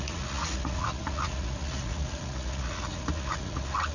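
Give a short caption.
Ink being dabbed and pressed through an adhesive stencil transfer onto a t-shirt.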